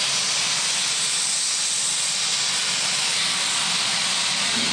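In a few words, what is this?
steam locomotive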